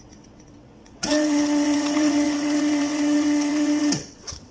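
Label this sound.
desoldering pump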